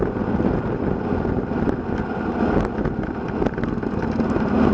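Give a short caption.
Kawasaki KLR650's single-cylinder four-stroke engine running steadily under way, with wind and tyre noise from a dirt road.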